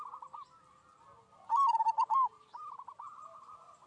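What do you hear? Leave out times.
Local-strain zebra dove (perkutut) singing.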